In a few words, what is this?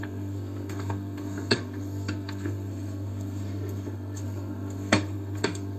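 baking tray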